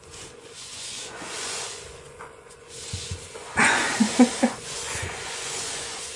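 Domestic cat curled in a crocheted bed, making soft breathing sounds about a second long each. About three and a half seconds in there is a louder rustle with three short low sounds close together.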